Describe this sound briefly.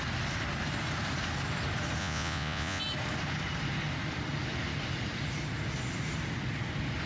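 Pair of Pakistan Railways diesel locomotives, an HBU-20 leading a dead RGE-24, running away down the line: a steady low engine rumble with wheel noise on the rails that slowly fades.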